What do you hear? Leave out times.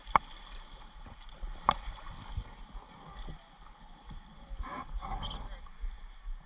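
River water rushing and splashing around an inflatable raft running small rapids. Voices aboard let out high whoops that rise and fall, in three rounds.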